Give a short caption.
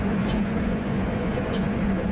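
Loud, steady drone of traffic noise heard inside a small car's cabin in a road tunnel.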